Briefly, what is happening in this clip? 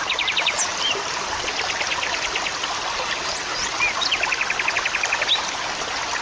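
Open wood campfire burning with a steady hiss and a few scattered sharp crackles.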